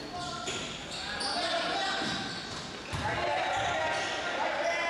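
A basketball game in an echoing gym: the ball bouncing on the court among players running, with players and spectators shouting short calls.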